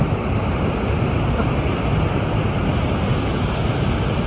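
Waterfall pouring into its plunge pool: a steady, even rush of falling water.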